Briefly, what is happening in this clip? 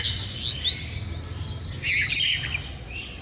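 Small songbirds chirping and twittering again and again, with short high trills. A faint low hum comes and goes beneath them.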